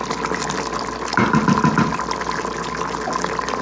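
Instant Pot control panel beeping about five times in quick succession as its buttons are pressed to turn the heat down to low. Under it, the curry sauce simmers with a soft steady bubbling.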